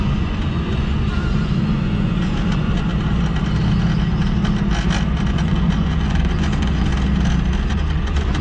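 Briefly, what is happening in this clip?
Car engine and road noise heard from inside the cabin while driving: a steady low drone with small shifts in pitch, and a few faint clicks.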